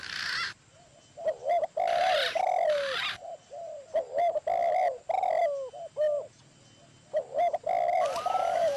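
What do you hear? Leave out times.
Spotted dove and green pigeon calling back and forth: quick runs of short cooing notes repeat again and again.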